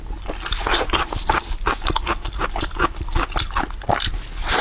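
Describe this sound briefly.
Close-miked eating of braised pork knuckle: steady wet chewing and mouth smacking, with meat pulled apart by hand. Many short, irregular clicks follow one another throughout.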